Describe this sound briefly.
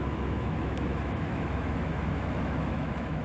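Diesel locomotive engine idling steadily, a constant low rumble with a faint steady whine above it.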